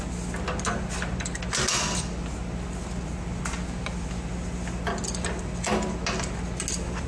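Metal clicks and clacks as steel die segments are fitted into the master dies of a PTS8 crimping press, the loudest a pair of sharp clacks about one and a half seconds in, over a steady low hum.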